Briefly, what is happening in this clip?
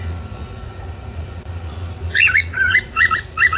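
Cockatiel chirping and singing.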